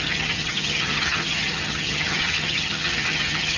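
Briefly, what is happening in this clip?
Melted butter, olive oil and minced garlic sizzling steadily in a skillet, with lemon juice just added, while a wooden spatula stirs the sauce.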